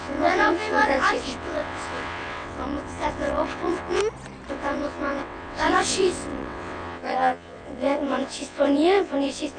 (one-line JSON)
{"title": "how to use a waterpistol", "date": "2011-04-26 11:02:00", "description": "kids talking about their waterpistols", "latitude": "52.55", "longitude": "13.38", "altitude": "41", "timezone": "Europe/Berlin"}